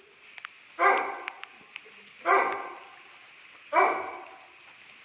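A dog barking three times, evenly spaced about a second and a half apart.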